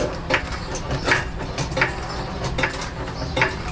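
A jack being pumped to raise a Toyota Camry's engine off its mounts, a sharp click on each stroke about every three-quarters of a second.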